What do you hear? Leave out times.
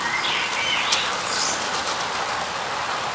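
Small birds chirping now and then.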